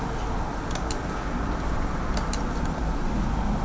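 A few faint clicks from work at a computer, two of them in quick pairs, over a low steady room hum.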